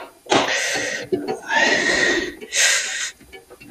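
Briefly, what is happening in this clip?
Scattered clicks, knocks and scraping as airbox parts and bolts are handled and fitted by hand in a car's engine bay.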